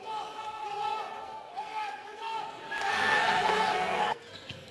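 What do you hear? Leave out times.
Live court sound of a basketball game.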